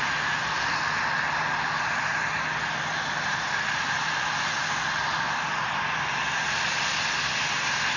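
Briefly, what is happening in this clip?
Radio-controlled scale model of a BK 117 helicopter in flight, its motor and rotors giving a steady high whine over a rushing rotor noise. The sound colours and swells slightly as the model moves about.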